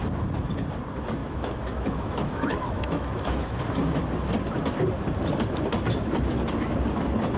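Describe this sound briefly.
Narrow-gauge steam train running, heard from one of its carriages: a steady rumble of the coaches on the track, with wheels clicking over rail joints throughout.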